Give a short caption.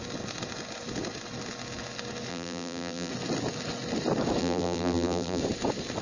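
Stick-welding arc on a 7018 electrode, crackling and hissing steadily as a cap pass is run around a steel pipe-to-deck weld.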